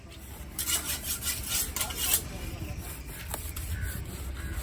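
Large knife scraping and slicing through a stingray's flesh along the cartilage, a run of quick rasping strokes in the first half, then quieter.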